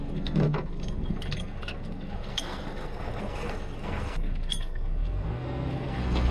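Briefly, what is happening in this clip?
Metal fittings and rigging of a Hobie Cat 16 catamaran rattling and clinking in many sharp clicks as the boat is hauled out on its trailer.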